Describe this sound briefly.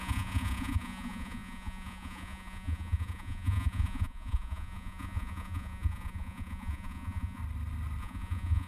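Yamaha TDM 900's parallel-twin engine running under way, heard on board the bike.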